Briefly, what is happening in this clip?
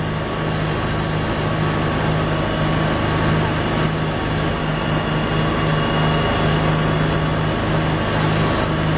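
An engine running steadily at constant speed: a loud low drone with a few steady higher tones over it.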